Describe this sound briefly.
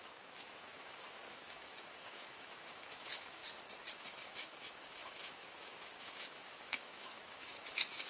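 Hobby knife cutting and scraping the edge of a polystyrene foam pizza-tray off-cut: faint, scattered scratchy slices and clicks.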